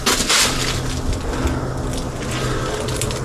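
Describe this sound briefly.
Footsteps and handheld camera handling: scattered clicks and knocks over a steady low rumble.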